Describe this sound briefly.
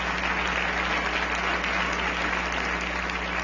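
A large theatre audience applauding, a steady dense clapping throughout.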